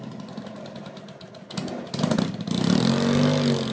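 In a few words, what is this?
racecar engine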